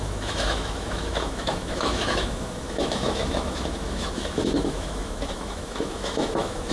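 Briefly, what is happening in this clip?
Cardstock box being handled: faint paper rustling with a few light taps and scrapes as a paper insert is worked inside the box.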